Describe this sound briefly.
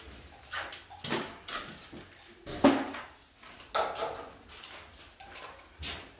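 Irregular knocks, thumps and scrapes from sheets of cement board being handled and set down in a bare room.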